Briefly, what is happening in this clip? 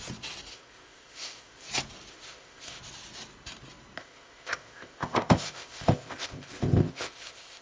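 Small plastic cosmetic jar handled and its lid screwed back on, with scattered light clicks and knocks.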